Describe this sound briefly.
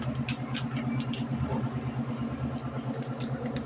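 A steady low motor hum with a fast, even pulse throughout.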